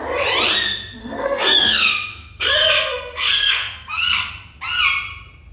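Alexandrine parakeet vocalizing: a run of about six loud, high-pitched calls, each rising then falling in pitch, one every second or so.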